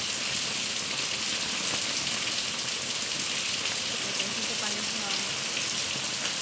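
Heavy rain pouring down, a steady dense hiss of falling water.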